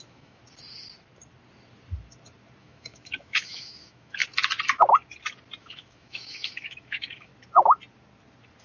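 Computer keyboard being typed on in short bursts of clicks, with three brief squeaky chirps among the keystrokes.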